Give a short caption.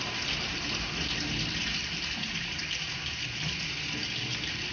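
A choir's imitation rainstorm: a steady rain-like hiss with scattered faint patters, slowly dying away.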